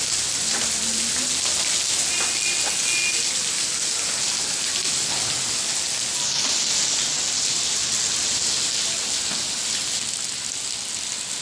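Heavy rain pouring down: a steady, dense hiss of rainfall.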